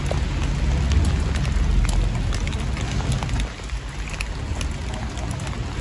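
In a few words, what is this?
rain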